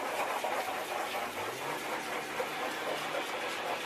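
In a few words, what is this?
hose spray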